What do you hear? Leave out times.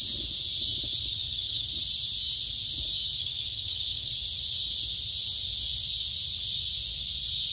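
A chorus of cicadas singing.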